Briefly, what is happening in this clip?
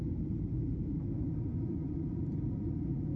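Cabin noise of a Boeing 737-800 descending on approach: a steady low roar of airflow and its CFM56-7B engines.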